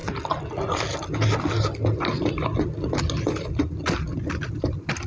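Close-up wet chewing and lip-smacking of a man eating rice, fried chicken and raw lettuce by hand, with many irregular sharp clicks and crunches.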